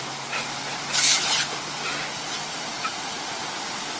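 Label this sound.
sprinkler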